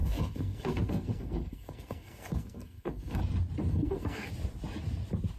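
Clothes rustling as pants are pushed and packed into a full wooden dresser drawer, with a few sharp knocks of wood against wood.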